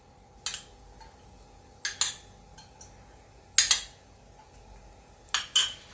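A metal spoon clinking against a small steel cup as the last of the cooking oil is scraped out, four short clinks or double clinks spread about a second and a half apart.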